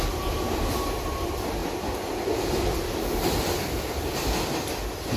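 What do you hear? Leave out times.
R62A subway car running through a tunnel, heard from inside the car.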